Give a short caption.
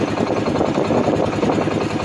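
A small wooden fishing boat's engine running steadily, with a rapid, uneven beat.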